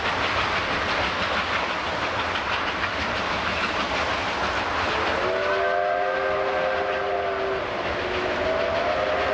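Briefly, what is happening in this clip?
Passenger carriages rolling along an elevated concrete rail viaduct with a steady rumble and clickety-clack.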